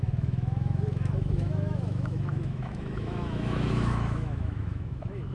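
Small motor scooter engine running close by with a steady low, fast-pulsing beat, while voices carry over it. A brief rush of noise swells and fades about midway.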